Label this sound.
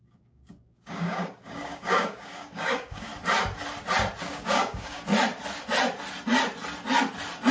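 handsaw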